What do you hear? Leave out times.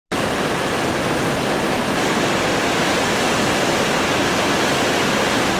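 Loud, steady roar of rushing flash-flood water.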